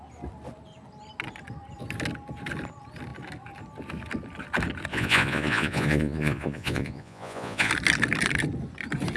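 Chunky plastic toy building blocks clicking and knocking together as they are handled, pushed and pulled apart, with denser stretches of clattering about halfway through and again near the end.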